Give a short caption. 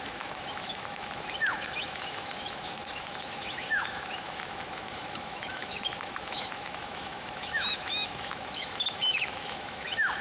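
Birds calling in the bush.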